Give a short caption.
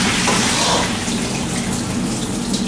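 Water poured out of a stainless steel pot into a kitchen sink.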